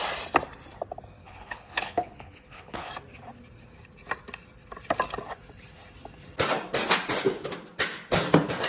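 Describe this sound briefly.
Wooden stretcher bars clacking and knocking against each other as they are handled, in scattered light taps.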